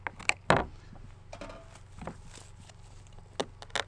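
Feathers being pulled by hand from a white-tailed ptarmigan's skin: a series of short, sharp rips at irregular intervals, the loudest just under a second in and near the end.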